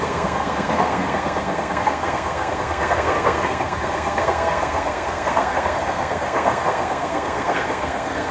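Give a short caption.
Sotetsu 7000 series electric train running on the rails: a steady rumble with wheel clatter.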